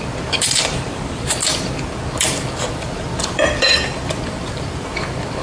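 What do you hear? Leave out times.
Close-miked eating of stir-fried noodles: chewing.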